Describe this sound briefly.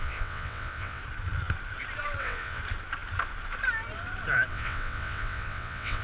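Fast, high river water rushing past a whitewater raft: a steady low rumble and hiss. Faint calls from people rise and fall a few times.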